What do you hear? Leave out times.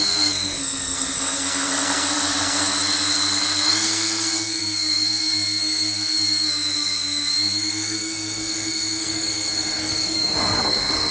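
Tricopter's brushless motors spinning 9x5 tri-blade propellers in flight, a steady whine.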